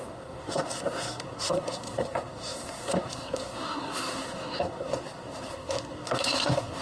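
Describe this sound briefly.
Scattered metallic knocks, clicks and scrapes as the BMW K75's gearbox is worked loose and slid back off the engine.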